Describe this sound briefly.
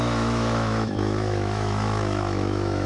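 Linhai 400S Dragonfly ATV's single-cylinder engine running under way through a cheap replica Akrapovic aftermarket exhaust. Its note rises and falls as the throttle is opened and eased.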